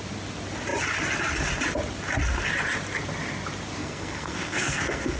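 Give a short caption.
Paper napkin rustling and crinkling in a few short bursts as it is picked up and wiped across the mouth, with a soft low thud in between, over faint chewing of boiled corn.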